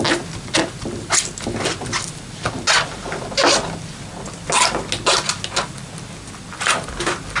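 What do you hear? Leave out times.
Scattered light clicks and taps of stamping supplies, a clear acrylic stamp block and stamps, being handled and set down on a craft mat.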